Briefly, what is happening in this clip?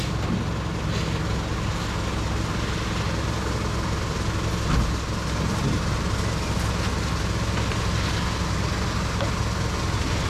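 Truck engine idling steadily, with a few knocks and clatters from a stall table being set up on its metal frame.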